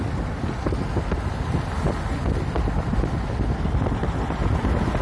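A car in motion on a wet road, heard from inside: a steady low rumble of tyres and engine with a hiss of road noise. It is dotted with irregular light knocks and ticks.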